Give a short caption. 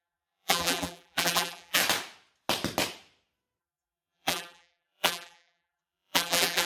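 A 100-cracker firecracker string (ladi) going off.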